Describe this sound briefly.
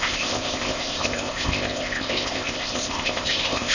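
Grape must trickling and dripping steadily out of a wooden-staved basket wine press, a continuous splashy trickle dotted with small drips.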